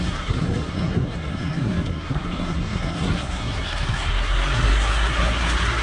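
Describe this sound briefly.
A heavy diesel engine running steadily with a deep rumble.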